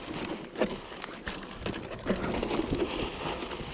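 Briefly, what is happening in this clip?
Mountain bike rolling down a dry, stony dirt trail: tyres crunching over gravel and loose rock, with many short knocks and rattles over bumps, growing louder as it gathers speed.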